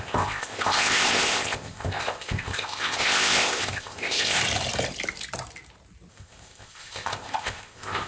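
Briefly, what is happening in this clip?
Soapy water sloshing and squelching as hands press, squeeze and swirl large foam sponges in a basin.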